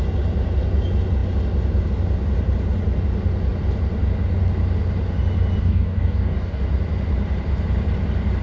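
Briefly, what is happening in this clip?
A diesel locomotive's engine running steadily with a deep rumble while a passenger train rolls slowly in alongside.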